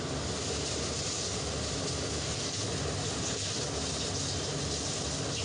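Steady rushing background noise, like a running fan, with a few faint clicks scattered through it.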